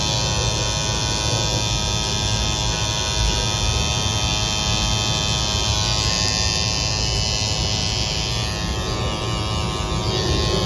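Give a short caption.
Tattoo machine buzzing steadily while needling ink into skin, a constant electric buzz that shifts slightly in tone a couple of times.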